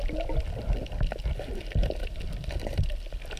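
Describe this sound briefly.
Muffled water sound from a camera held underwater: churning and gurgling water with scattered clicks and knocks.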